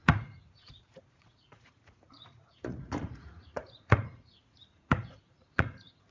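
A basketball shot strikes the backboard and rim with a loud bang. A few seconds later the ball bounces on hard ground in single thuds that come quicker toward the end as it is dribbled.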